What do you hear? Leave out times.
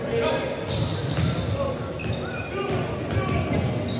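Basketball dribbled and bouncing on a hardwood gym floor during live play, with indistinct shouts from players and sidelines, echoing in a large hall.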